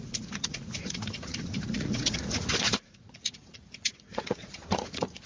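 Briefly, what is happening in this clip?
Metal and plastic parts of a disassembled electric demolition hammer being handled on a bench.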